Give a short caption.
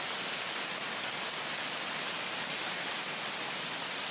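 Steady rain falling on a tile roof and dripping from its eaves, an even hiss that stays at the same level throughout.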